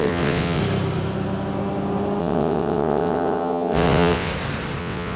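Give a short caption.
Motorcycle engines revving as bikes accelerate past, the engine pitch climbing and dropping repeatedly as they shift and pass, in several short clips that cut abruptly from one to the next.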